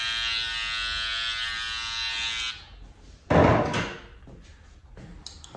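Small electric detailing clipper buzzing steadily, switched off a little under three seconds in. About a second later comes a single short, loud knock, the loudest sound here.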